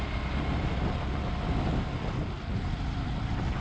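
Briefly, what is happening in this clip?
Heavy wind buffeting on the microphone of a moving motorcycle, with the Bajaj Avenger 220's single-cylinder engine running underneath.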